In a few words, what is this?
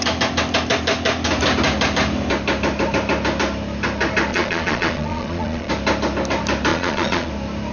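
seat belt retractor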